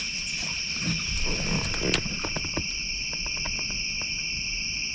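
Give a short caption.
Steady high-pitched chorus of night insects, crickets, ringing on two pitches without a break.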